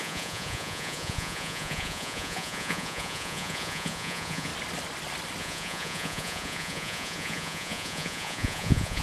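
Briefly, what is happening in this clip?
Steady rushing outdoor background noise with a few short low thumps.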